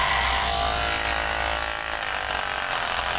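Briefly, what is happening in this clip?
Philips BT1000 cordless beard trimmer running with a steady electric buzz as it is drawn over chin stubble.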